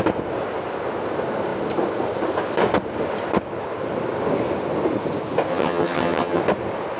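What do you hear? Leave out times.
Aerial fireworks display.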